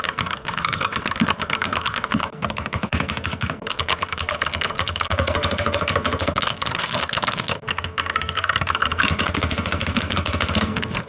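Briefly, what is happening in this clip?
Fast typing on an Edra EK375 Pro mechanical keyboard, a sound test of three switch types in turn.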